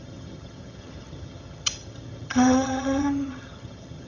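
A woman humming one short, slightly rising note for about a second, just after a single sharp click.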